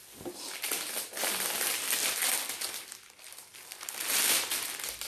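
Clear plastic wrapper crinkling as a folded saree is handled in it, with louder stretches about two seconds in and near the end.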